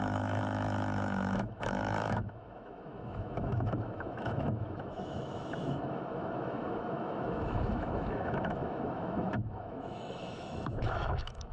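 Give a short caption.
Underwater recording.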